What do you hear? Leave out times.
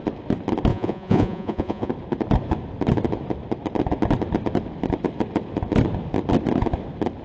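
Fireworks display heard at close range.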